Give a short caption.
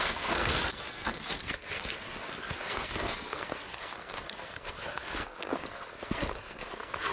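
Firewood being handled and cut: wood rubbing, scraping and sawing. Later a campfire crackles with scattered pops and one sharp knock.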